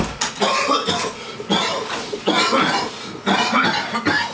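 A man coughing hard and repeatedly, choking on aerosol spray sprayed into his face.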